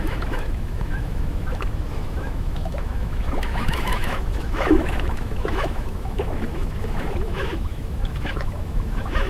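Water sloshing and splashing at a rocky bank, with irregular soft clicks and knocks from a baitcasting reel being cranked against a heavy hooked blue catfish. The splashing picks up about three and a half seconds in.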